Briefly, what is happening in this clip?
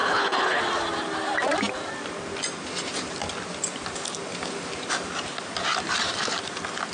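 Scattered small clicks and taps of metal chopsticks against a paper bowl and crab shell during slow, careful eating.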